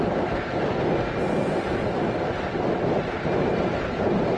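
Steady wind noise buffeting the microphone of a rider's camera on a moving bicycle.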